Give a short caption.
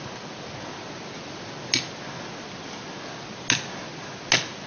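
A wooden stick striking the back of a metal blade held against a birch trunk.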